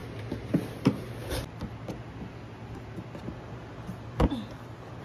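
Metal pole being fitted into the socket of a hollow plastic stand base, giving a handful of sharp knocks and clunks. The loudest is right at the start and another comes about four seconds in, over a low steady hum.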